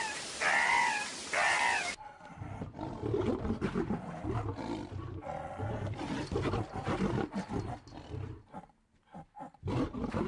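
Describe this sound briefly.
Two short falling calls over water.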